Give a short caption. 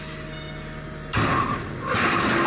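Heavy scrap-handling machinery running steadily: an inclined hydraulic scrap shear and a material handler loading it with steel beams. Loud metal crashes and clanks come now and then as the steel is dropped in and cut.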